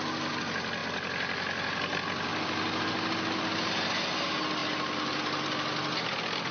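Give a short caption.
A few sharp knocks.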